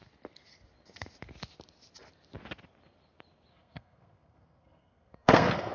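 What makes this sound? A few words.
firecracker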